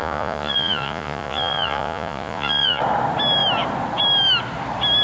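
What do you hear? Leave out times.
Birds calling.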